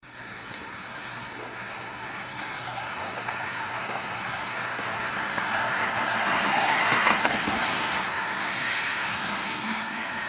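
A car passing on the road, swelling to its loudest a little past the middle and then fading. Over it a bird repeats a short, high, falling chirp about once a second.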